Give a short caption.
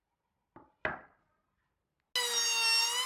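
Electric hand planer shaving a wooden board.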